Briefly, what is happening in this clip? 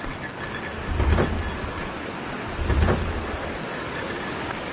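Shallow mountain stream rushing over boulders, a steady noise.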